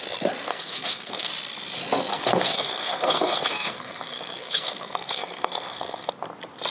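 Small plastic-gear RC tail servo driven by a servo tester, whirring briefly with a wavering whine about two and a half to three and a half seconds in, amid small clicks and rustles of handling. The servo is being checked for gears stripped in a crash.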